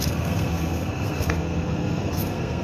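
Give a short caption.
Scissors snipping paper, with irregular snips and paper rustles, over a steady low hum.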